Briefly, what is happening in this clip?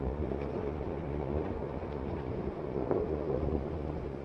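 Steady rushing of wind on the microphone mixed with tyre noise on a wet road as an e-bike rolls along.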